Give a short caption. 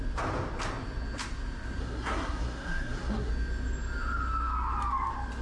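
Sharp gunshots going off at irregular intervals and echoing in an indoor shooting range, mixed with clunks of a rifle being handled and its magazine fitted.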